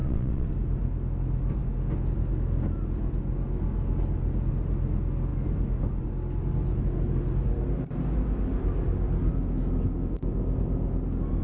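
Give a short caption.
Train running along the line, heard from inside the carriage: a steady low drone and rumble of engine and wheels on the track.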